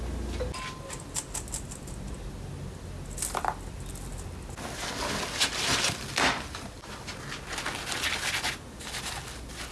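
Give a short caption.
Kitchen handling sounds at a cutting board: scattered clicks and short rustling scrapes.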